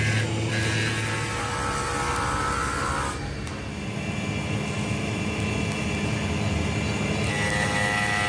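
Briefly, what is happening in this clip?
Stick (arc) welding on a broken cast engine-block part of a Fiat tractor: the electrode's arc crackles and hisses steadily, over a low steady hum. The crackle drops out briefly a few times.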